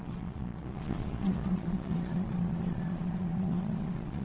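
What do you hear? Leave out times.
Route bus engine heard from inside the cabin while cruising, a steady low drone over tyre and road noise, its pitch shifting slightly a few times.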